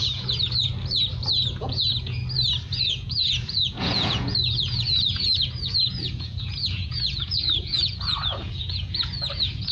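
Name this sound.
peafowl chick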